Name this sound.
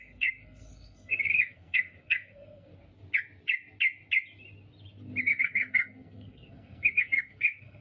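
bulbul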